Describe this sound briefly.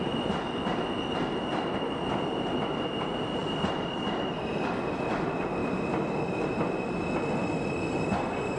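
An R160 New York City subway train pulling into the station and braking.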